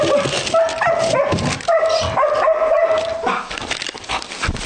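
A dog whining in three long, high whines of about a second each, each sliding slightly down in pitch, over the crinkle of plastic ice-pop wrappers being pulled from a freezer drawer.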